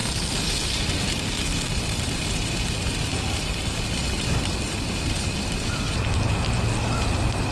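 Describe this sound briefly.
Food sizzling in a cast iron pan over a campfire.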